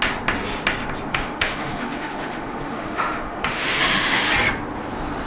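Chalk writing on a blackboard: a run of short taps and scratches as letters are written, then one longer scraping stroke of about a second, about three and a half seconds in.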